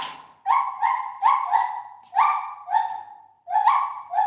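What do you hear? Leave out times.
Gibbons calling, loud.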